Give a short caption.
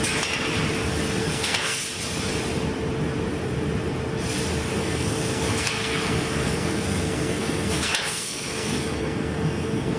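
Knuth SM 1000 E CNC laser cutting machine piercing and cutting sheet metal.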